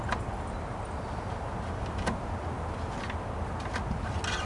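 A few faint clicks and scrapes of a plastic dipstick cap being worked loose from a lawn mower engine's oil filler tube, over a steady low background rumble.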